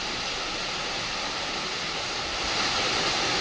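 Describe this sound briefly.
Floodwater rushing through a street.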